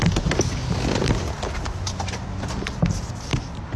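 Scuffling and rustling of clothing and a phone being handled while a person gets out of a car seat, with several sharp clicks and knocks. A hard car door slam starts right at the end.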